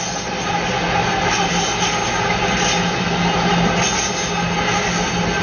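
Diesel locomotive running light at speed: a steady engine drone with rushing wheel and rail noise, heard from a car pacing alongside.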